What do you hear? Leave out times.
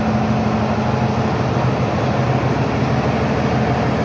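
Diesel engine of an M 286.0 railcar idling steadily with the railcar standing still.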